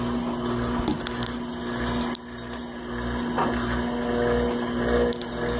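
Electrolux LT12F top-loading washing machine starting its spin cycle: a steady motor hum with a low pulsing underneath as the basket begins to turn. A few sharp clicks come around a second in and again near the end.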